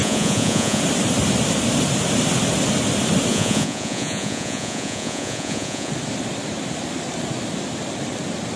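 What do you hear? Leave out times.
Floodwater rushing as a loud, steady torrent.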